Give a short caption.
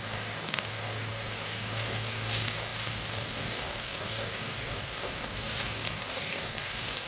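Chopped onions, garlic and ground spices sizzling and crackling as they fry in oil in a pot, stirred with a wooden spoon. A low steady hum runs underneath for most of it.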